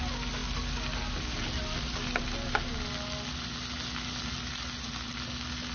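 Chicken pieces sautéing with onion, garlic and ginger in a black frying pan, sizzling steadily as a spatula stirs them: the searing stage before water goes in for tinola. Two sharp clicks, about half a second apart, come near the middle.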